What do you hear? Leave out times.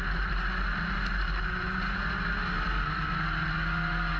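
Legends race car's Yamaha motorcycle engine heard from inside the car at racing speed.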